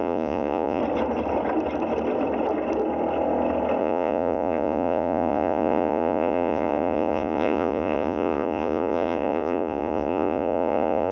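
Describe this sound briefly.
Side-by-side UTV engine running as it drives a rough dirt trail, heard from inside the open cab. Its pitch drifts up and down with the throttle, and small rattles and knocks come over the bumps.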